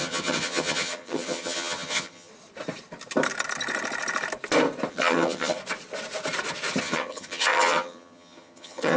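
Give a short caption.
A hand trigger spray bottle squirting thinner onto the bare sheet-steel cab floor in many short, irregular hissing bursts, with some rubbing on the metal between them.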